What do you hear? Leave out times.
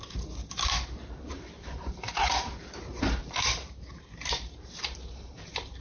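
Kitchen shears cutting through the backbone of a raw whole chicken to spatchcock it: a dozen or so sharp snips and cracks at irregular intervals as the blades close through bone and skin.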